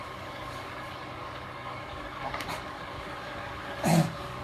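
A steady low mechanical hum, with a faint short noise about two and a half seconds in and a brief louder one about four seconds in.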